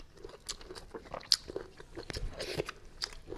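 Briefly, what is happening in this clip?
Crisp hand-peeled bamboo shoots being bitten and chewed, a steady run of small crunches.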